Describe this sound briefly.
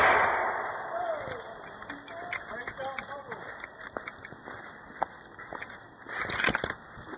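Knit sleeve fabric rubbing and brushing against a body-worn camera's microphone.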